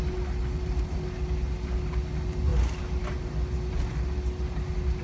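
Airbus A320 cabin noise while taxiing at low speed: the jet engines at idle and the rolling airframe make a steady low rumble, with a thin steady hum over it.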